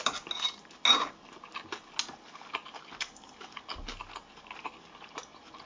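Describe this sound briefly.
Close-up chewing and crunching of starch-battered fried pork in kkanpung sauce, a run of crisp crunches and clicks, with metal chopsticks clicking against the bowl.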